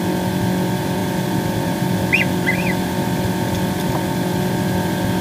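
Gosling peeping three times in short high chirps, two close together about two seconds in and one about five seconds in, over the steady hum of the incubator.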